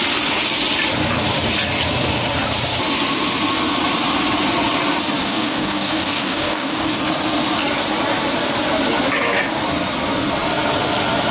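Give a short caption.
Chopped red chillies, shallots and garlic sizzling in a large metal wok while two metal spatulas stir and scrape them, with a steady hiss and occasional sharp clicks of metal on metal.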